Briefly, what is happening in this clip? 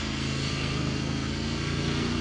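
ATV engine running while riding, its pitch stepping up and down several times as the throttle changes.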